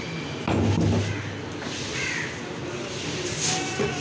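Butcher's cleaver chopping goat meat on a wooden log chopping block: two heavy chops in quick succession about a second in, then a lighter knock near the end.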